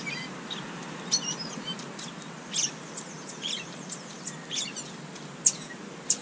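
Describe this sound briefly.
Small songbirds calling around a seed feeder: many short, high chirps and chip notes scattered throughout, over a low, steady background noise.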